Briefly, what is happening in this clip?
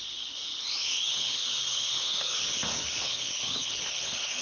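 Syma X5HW toy quadcopter's small motors and propellers spinning up to a high-pitched whine.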